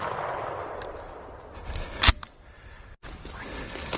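A shotgun fires once, a single sharp report about two seconds in, as the echo of earlier shots dies away. After a break near the end there is a steady low rustle.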